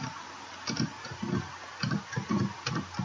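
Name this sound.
computer keyboard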